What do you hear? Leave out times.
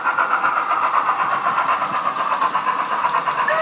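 Sound decoder in an OO gauge Hornby 'Queen Elizabeth II' steam locomotive model, playing a Jamie Goodman LokSound steam sound file through a small tablet speaker. It gives steady steam exhaust beats that grow louder as the loco approaches.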